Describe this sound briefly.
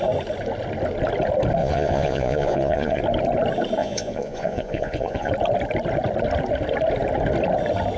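Underwater scuba breathing.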